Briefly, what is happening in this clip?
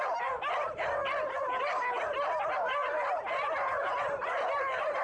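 A pack of beagle bitches baying together without a break, many voices overlapping, as they hold a wild boar at bay.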